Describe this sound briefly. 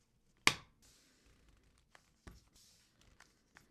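LEGO plates being handled, set down on a table and pressed together: scattered sharp plastic clicks with soft sliding and rubbing between them.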